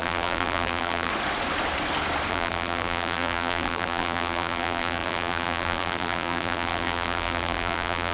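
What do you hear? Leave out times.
A shallow rocky stream running steadily over stones, with a low rumble coming and going underneath.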